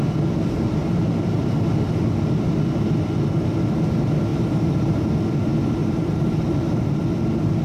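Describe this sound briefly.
Steady cabin drone inside a Boeing 777-200ER airliner on descent to land: jet-engine hum and rushing airflow heard from a window seat beside the engine, with a faint steady high tone above it.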